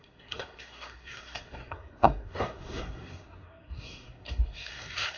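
Hands handling trading card boxes and tearing open the wrapper of the next one: a run of short scraping and rustling noises of cardboard and wrapping, with a sharp tap about two seconds in and a denser rustle near the end.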